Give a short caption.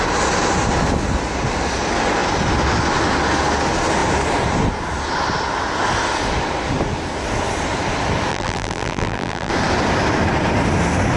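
Airbus A319-131 airliner's turbofan engines during a landing: a steady jet noise through the final approach and touchdown, carrying on as the aircraft rolls out along the runway.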